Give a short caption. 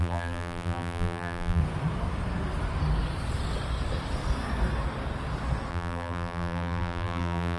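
City street ambience: a steady low traffic rumble with people talking.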